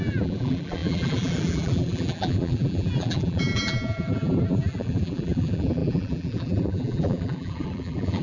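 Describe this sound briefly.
JCB 3DX backhoe loader's four-cylinder diesel engine running steadily under load as the backhoe arm digs soil.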